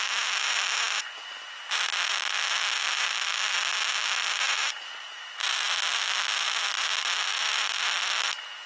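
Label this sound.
MIG welder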